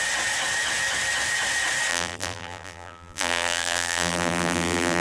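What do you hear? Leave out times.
HM8000 15 hp portable gasoline generator being started on its electric starter and running.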